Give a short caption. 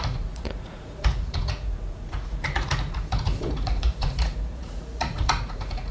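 Typing on a computer keyboard: faint, irregularly spaced keystrokes entering a short line of text.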